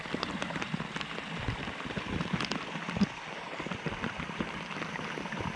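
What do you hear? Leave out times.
Small waterfall splashing over rocks, heard from very close.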